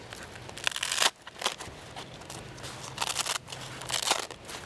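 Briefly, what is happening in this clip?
Nylon fabric of a soft body-armor carrier rustling and scraping as the armor panel is worked out of its cover.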